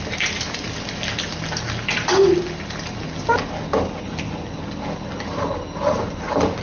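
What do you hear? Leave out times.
Egg frying in hot oil in an aluminium kadai.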